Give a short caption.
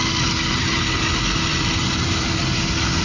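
LEGO Technic electric motor and gear train running steadily, turning a spoked wheel that churns against a foam-covered ramp.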